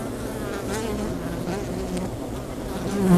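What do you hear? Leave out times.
Honeybees buzzing in a steady hum at their hive.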